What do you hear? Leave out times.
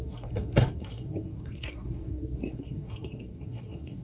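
A person chewing a mouthful of Subway sub sandwich, with wet mouth clicks throughout and a few sharper knocks.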